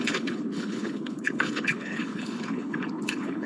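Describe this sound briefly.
Close-miked chewing and biting of breaded chicken tenders: wet mouth clicks and small crunches all through.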